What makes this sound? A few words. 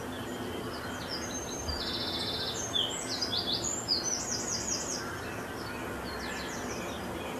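songbird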